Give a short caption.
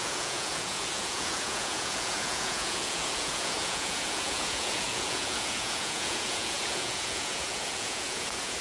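A mountain stream rushing over rocks and small cascades: a steady, even rush of water.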